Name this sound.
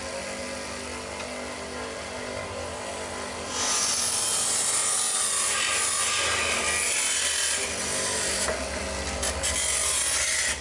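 power tool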